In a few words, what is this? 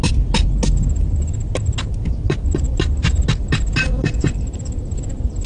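clicks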